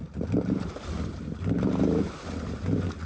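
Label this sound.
ATV engine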